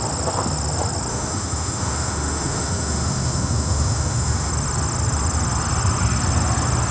Scenic, Strong City, KS, USA - insect chorus 2 tallgrass prairie preserve
22 September 2018